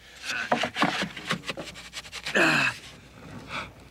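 Wooden signboard knocking and scraping against its wooden post as it is wrenched around by hand, with a short creak about two and a half seconds in.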